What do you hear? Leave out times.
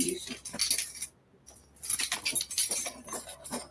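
Metal chain strap of a handbag clinking and rattling, with irregular clicks and rustles as small items are packed into the bag.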